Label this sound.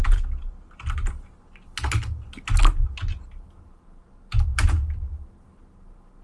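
keyboard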